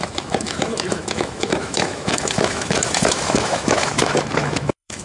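Footsteps of several people running on a concrete sidewalk, a quick patter of shoe strikes that grows louder as the runners come up close. The sound drops out for a moment near the end.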